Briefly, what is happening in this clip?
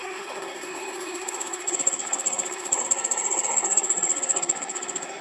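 Milling machine spindle running steadily while an end mill cuts into a thick-walled aluminium tube.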